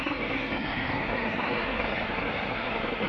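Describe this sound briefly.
Cessna 560 Citation Encore business jet's twin Pratt & Whitney Canada PW535A turbofan engines running steadily at taxi power: an even jet rush with several steady tones beneath it.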